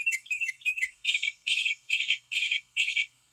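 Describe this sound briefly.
Backyard songbirds chirping.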